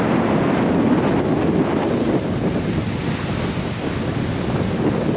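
Wind buffeting the microphone over the steady rush of sea water past the hull of a sailboat moving fast under sail in open ocean.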